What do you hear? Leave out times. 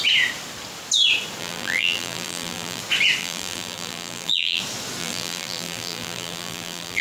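Campina, a small Brazilian seedeater, chirping in its cage.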